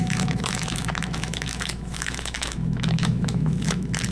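Plastic piping bag filled with icing crinkling and crackling irregularly as it is squeezed and twisted at the top to push the icing down toward the tip.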